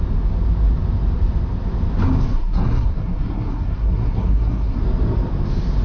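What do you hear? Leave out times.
Steady low rumble inside a TTC streetcar, with scattered clicks and knocks.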